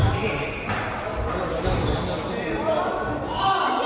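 A squash rally in an echoing court: the ball is struck and thuds off the walls, with shoe squeaks on the wooden floor, and then the point ends. Voices can be heard.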